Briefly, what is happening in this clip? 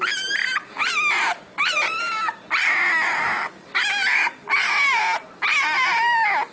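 Young boxer puppy howling: first a quick run of short, wavering whimpering cries.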